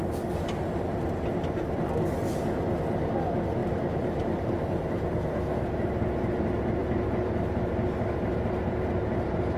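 Diesel locomotive running, heard from inside its cab: a steady low drone with a constant hum.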